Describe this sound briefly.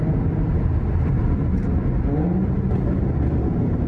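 Car engines running low and steady.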